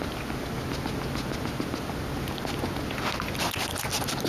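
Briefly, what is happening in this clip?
Striped skunk eating small crumbs off a carpet.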